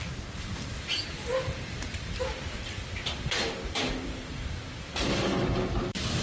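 Storm wind gusting over the microphone as a low rumble, with a few short knocks and creaks. About five seconds in, a loud burst of noise lasts under a second and cuts off suddenly.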